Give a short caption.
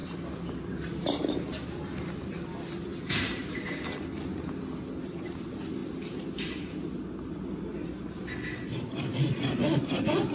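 Farrier's hoof knife and rasp scraping and paring the horn of an overgrown pony hoof, a rough steady scraping broken by a few sharp clicks.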